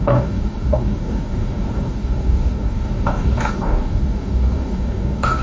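Coloured liquid poured from cups into a glass, with soft drips and splashes and a sharp knock of a cup against the glass about a third of a second in.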